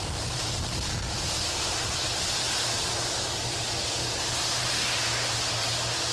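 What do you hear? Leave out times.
Boeing 757-200 freighter's Rolls-Royce RB211 turbofans running at low taxi power as the jet rolls past, a steady rushing hiss over a low hum.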